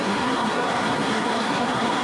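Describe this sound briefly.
CK6031B heavy-duty CNC face lathe running: a steady machine hum with a few high, unchanging tones over it.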